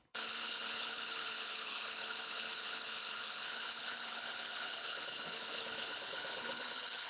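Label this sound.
power drill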